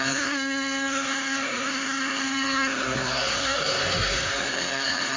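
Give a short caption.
Hawkpro 32 radio-controlled model helicopter in flight. Its engine and rotors run as a steady tone whose pitch rises and falls slightly as it manoeuvres.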